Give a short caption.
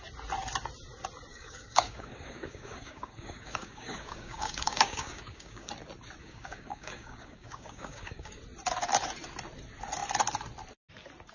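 Golden retrievers, an adult and a puppy, crunching and chewing a raw pear and raw cauliflower and romanesco: a steady run of crisp bites and chomps.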